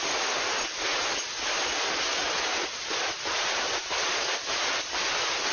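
Angle grinder with a thin abrasive cutoff disc cutting through square steel tubing, a steady noise of the disc in the metal that stops abruptly near the end.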